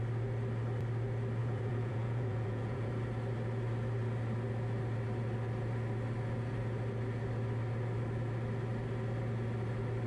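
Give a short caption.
Diamond DA40 light aircraft's engine and propeller droning steadily in cruise, heard from the cockpit.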